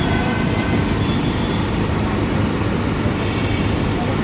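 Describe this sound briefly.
An engine running steadily with a low hum, under crowd voices and short horn toots from road traffic.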